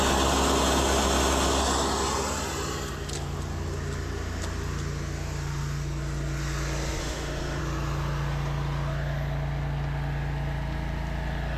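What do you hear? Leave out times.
High-pressure drain jetter's engine running steadily under load.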